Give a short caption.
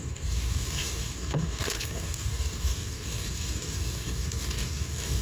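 Muscadine grapevine leaves rustling as a hand pushes through them, over a low steady rumble.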